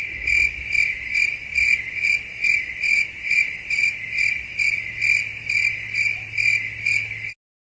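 Rhythmic high-pitched chirping, about two chirps a second, over a steady low hum; it starts abruptly and cuts off suddenly near the end.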